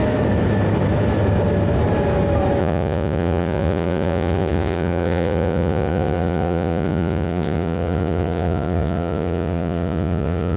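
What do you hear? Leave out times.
Running sound from inside a Meitetsu 3150 series electric train: a steady rumble of wheels on rail, with several motor whines falling slowly in pitch as the train slows.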